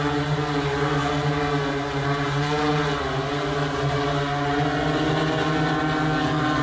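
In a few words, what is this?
drone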